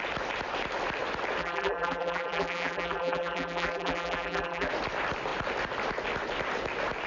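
A large crowd applauding steadily, with dense overlapping hand claps. A voice briefly calls out above the clapping near the middle.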